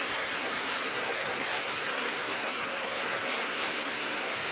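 Heavy rain falling steadily: an even hiss with a few scattered drop ticks.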